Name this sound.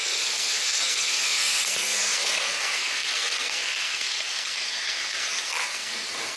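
model train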